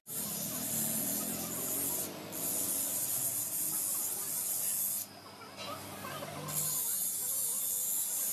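A steady high-pitched hiss that breaks off abruptly twice: briefly about two and a half seconds in, and for over a second near five and a half seconds in.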